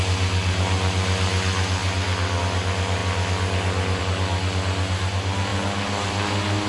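Small propeller plane's engines running loud and steady with an even throb of about seven pulses a second; the pitch rises slightly near the end.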